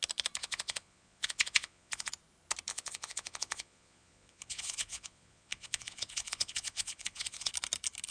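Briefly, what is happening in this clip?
Ducky One 3 Mini 60% mechanical keyboard with Cherry MX Clear tactile switches being typed on. Spaced single key presses come first.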